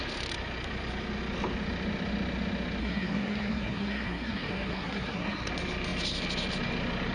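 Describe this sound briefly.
JCB 527-58 Agri Plus telehandler's diesel engine idling steadily.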